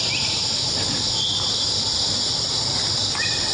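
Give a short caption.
Steady high-pitched chorus of forest insects.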